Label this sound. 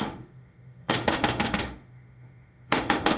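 dishes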